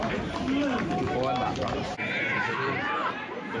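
Men's voices shouting and calling to one another across a football pitch during open play, with a short held call a little past halfway.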